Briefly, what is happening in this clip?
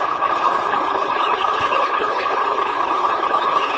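Engine sound of a Tamiya Scania radio-controlled truck, a steady running hum with high ringing tones but little low rumble, as the truck drives with its tipper trailer.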